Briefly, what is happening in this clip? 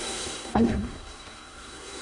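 Irregular rustling, clatter and knocks of things being handled.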